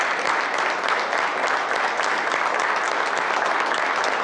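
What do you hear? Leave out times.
Steady applause from a full chamber of legislators giving a standing ovation, many hands clapping at once without a break.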